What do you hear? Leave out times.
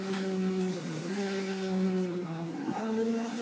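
W Series Tatuus T-318 single-seaters' turbocharged four-cylinder engines running at high revs as several cars pass close together, the engine note holding high with stepped changes in pitch at gear shifts.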